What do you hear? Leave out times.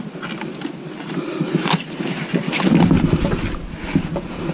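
Irregular clicks, taps and knocks of hands and gear on a plastic kayak deck while a fish is unhooked and measured.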